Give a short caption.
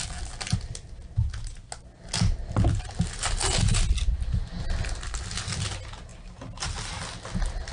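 A trading-card box and its foil pack wrapper being opened by hand.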